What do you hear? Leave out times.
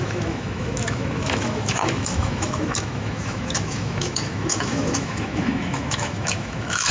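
A person eating by hand: scattered soft clicks and smacks of chewing.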